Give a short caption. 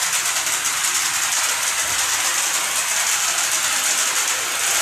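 KATO N-scale E531 series model train running on plastic track.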